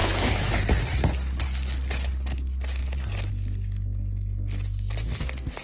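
Plastic packaging crinkling and tearing as it is handled and pulled open, busiest in the first two and a half seconds and sparser after.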